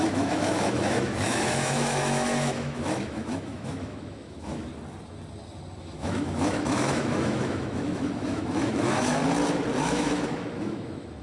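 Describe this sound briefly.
Monster truck's supercharged V8 revving hard in repeated surges.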